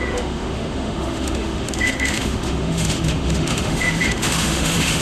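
Paper sandwich wrapper crinkling as it is folded around a burger, loudest near the end. Kitchen equipment beeps in short high pairs twice over a steady low hum of machinery.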